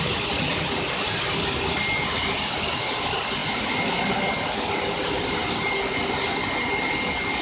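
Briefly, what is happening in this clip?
Goldfist automatic carpet washing machine running steadily as it scrubs a foamed carpet, a constant mechanical and wet noise.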